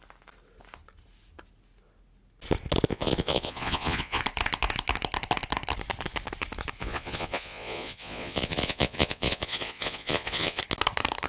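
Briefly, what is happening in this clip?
Close-miked ASMR triggers: hands tapping, scratching and rubbing small objects, including a pink cylindrical container.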